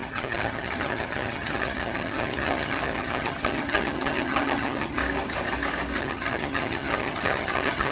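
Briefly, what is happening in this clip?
Wire whisk beating sugar into red gelatin liquid in a plastic tub, a rapid continuous clatter of the wires against the tub.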